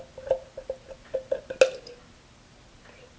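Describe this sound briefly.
Red spatula scraping condensed tomato soup out of a tin can: faint, irregular scrapes and small taps.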